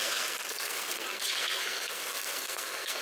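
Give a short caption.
Batter-coated stingray strips deep-frying in hot oil, a dense steady crackle and sizzle.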